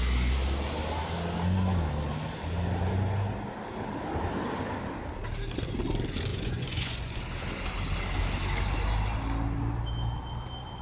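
City street traffic: a motor vehicle's engine rumbling close by, with a brief hiss about six seconds in and a thin, steady high tone near the end.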